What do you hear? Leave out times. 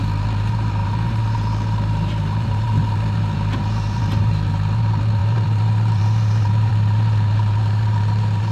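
JCB 3DX backhoe loader's diesel engine running under working load, a steady deep drone.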